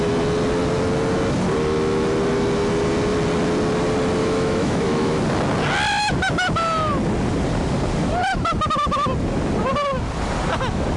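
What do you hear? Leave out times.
Aprilia Tuono 660's parallel-twin engine pulling hard under acceleration.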